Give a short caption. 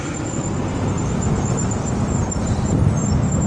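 Road traffic going by.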